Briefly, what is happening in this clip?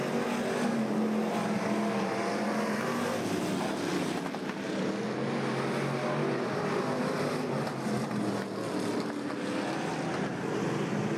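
A field of super street stock cars racing around a dirt oval, several engines running hard at once. Their pitches rise and fall as the cars pass and go round the track.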